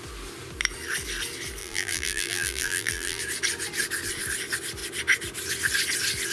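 An oil stone rubbed quickly back and forth across the gasket face of an aluminium water pump cover, lapping the face flat and clean. The scraping strokes start about half a second in and continue at a steady pace.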